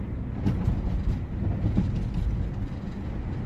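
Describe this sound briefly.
Car engine and tyre rumble heard from inside the cabin while driving: a steady low drone with a few sharp knocks here and there.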